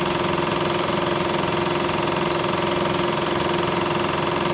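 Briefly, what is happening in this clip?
Steady machine-like running noise: a constant hum over a broad hiss, unchanging in level and pitch.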